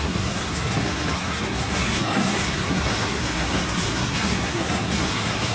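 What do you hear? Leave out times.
Norfolk Southern freight train of covered hopper cars rolling past close by: a steady rumble of steel wheels on rail, with wheels clacking over the rail joints.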